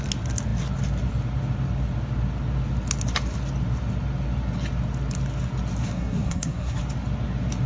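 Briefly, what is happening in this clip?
Slime being squeezed, folded and stretched by hand, giving scattered small clicks and crackly pops. A steady low hum runs underneath and is the loudest sound.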